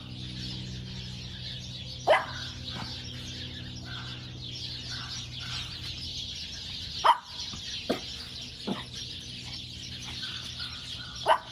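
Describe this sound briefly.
Birds chirping in repeated short runs, over a steady low hum and a high steady hiss.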